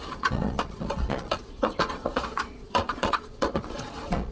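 Stiff ugali (maize-flour porridge) being stirred and mashed in a pot: the utensil knocks irregularly against the pot, about two knocks a second, with a few dull thumps.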